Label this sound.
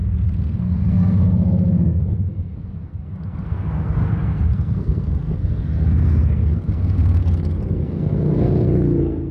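motorcycles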